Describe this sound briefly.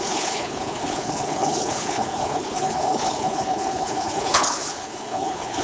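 Rice grains being stirred and scraped with a steel ladle in a large stainless-steel pot as they toast in oil before the water goes in.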